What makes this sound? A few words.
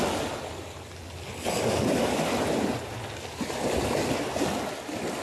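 waves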